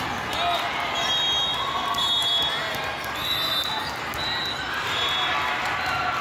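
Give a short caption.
Echoing sports hall full of volleyball play: constant chatter of players and spectators.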